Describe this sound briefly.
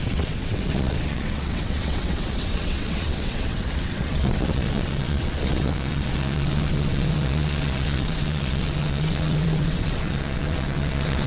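Tuned two-stroke Yamaha DT motorcycles running hard, heard from inside a car following close behind, with the car's own engine in the mix.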